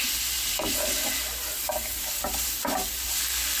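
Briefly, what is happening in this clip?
Bigfin reef squid strips stir-frying in a nonstick frying pan over high heat: a steady sizzle under irregular sharp knocks and scrapes of a wooden spatula against the pan as the food is tossed.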